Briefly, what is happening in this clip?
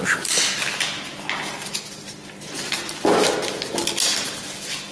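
Sheet of paper being folded and creased by hand on a tabletop: irregular rustling and crinkling with small scrapes and taps as the folded points are pressed down.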